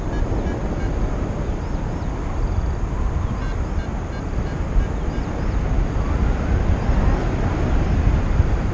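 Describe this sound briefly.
Wind rushing over the microphone of a paraglider pilot's camera in flight: a steady low rumbling buffet.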